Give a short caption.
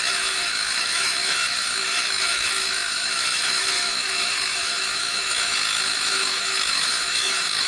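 Harbor Freight Drill Master mini rotary tool running with a small cut-off wheel, grinding against a nail in a vise: a steady high motor whine over abrasive grinding. The tool is held lightly because it bogs down under pressure, and it cuts through the nail very slowly.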